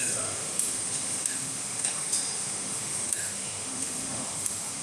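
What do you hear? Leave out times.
Cutlery clinking and tapping against plates, a dozen or so light, irregular clinks as a dish is mixed, over a steady background hum.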